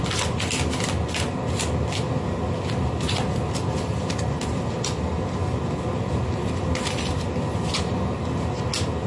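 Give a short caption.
A deck of tarot cards being shuffled by hand.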